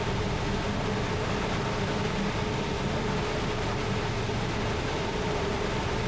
Široká, Vnitřní Město, Český Krumlov, Czechia - Krumlov Mill
Medieval mill on Vltava reiver in Český Krumlov, in 1930's used as hydro power plant. Recording of sound of water flowing through mill race and working turbine reportedly producing electricity for a hotel and bar located in premises of the mill.
Jihozápad, Česká republika, 19 August 2020, 22:19